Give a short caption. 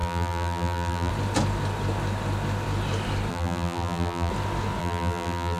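Steady low hum of aquarium air pumps running the sponge filters and airstones.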